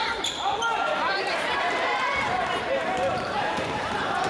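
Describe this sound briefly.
A basketball bouncing on a hardwood gym floor during play, with many voices talking and calling out from players and spectators in a large, echoing gym.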